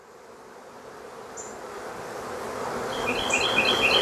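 A crowd of honeybees buzzing around the entrance of a nuc box as they are smoked back inside, the buzz growing steadily louder. A few quick high chirps sound in the second half.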